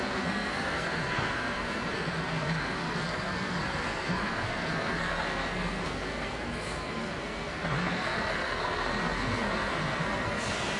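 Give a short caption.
Scania V8 diesel truck engine running on the road, its pitch rising and falling as the revs change.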